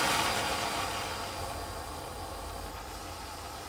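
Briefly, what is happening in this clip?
Small canister camping stove's gas burner.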